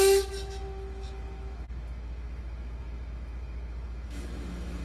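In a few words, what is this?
train horn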